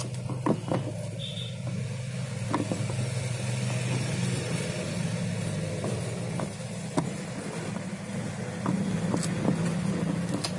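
Screwdriver driving screws into a washing machine's plastic base, giving scattered small clicks and ticks, over a steady low mechanical hum.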